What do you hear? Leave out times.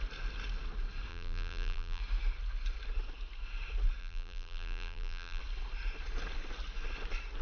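Wind buffeting a board-mounted action camera's microphone while sea water laps and sloshes against a stand-up paddleboard.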